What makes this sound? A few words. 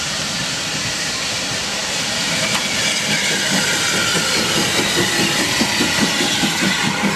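steam train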